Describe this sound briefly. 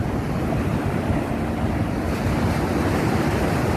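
Ocean surf breaking and washing up a sandy beach, a steady rush of water, with wind buffeting the microphone.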